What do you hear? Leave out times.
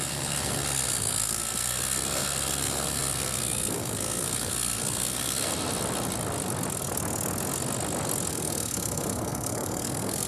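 Diesel tractor engines running steadily at close range, one of them a Mahindra DI 575 XP Plus working to pull its loaded trailer out of mud.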